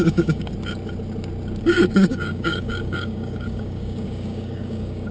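Steady low drone of a car's engine and road noise inside the cabin, with men laughing briefly at the start and again about two seconds in.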